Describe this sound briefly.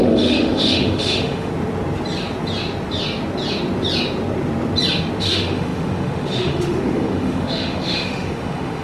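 Recorded bird chirping played back over a pair of loudspeakers.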